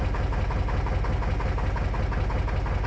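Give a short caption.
Torpedo TX55A tractor's diesel engine running steadily at a constant speed with an even, rapid knocking rhythm.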